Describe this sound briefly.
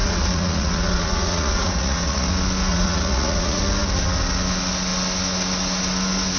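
Onboard sound of an IndyCar's Honda 2.2-litre twin-turbo V6 pulling hard at high revs down a straight.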